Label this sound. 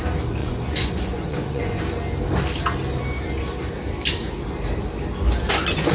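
room tone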